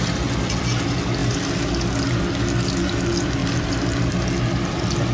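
Dal vadas (lentil fritters) sizzling steadily as they deep-fry in hot oil in an iron kadhai, with light scrapes of a slotted spoon. A steady low hum runs underneath.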